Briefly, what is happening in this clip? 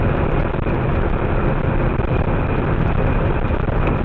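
Cab noise of a Kenworth T659 prime mover driving at highway speed on a wet road: a loud, steady mix of diesel engine drone and tyre noise.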